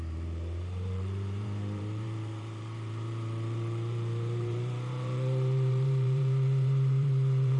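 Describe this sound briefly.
A 2017 Subaru WRX's turbocharged 2.0-litre flat-four runs through an aftermarket exhaust, held at steady high revs for an exhaust sound-level test. The engine note creeps up slightly over the hold, with a couple of brief small dips.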